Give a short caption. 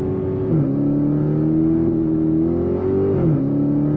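Mercedes-AMG sedan's engine running at speed. Its pitch holds, drops abruptly a few times as if through gear changes.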